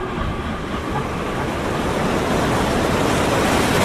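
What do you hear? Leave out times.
Ocean surf: a steady wash of waves.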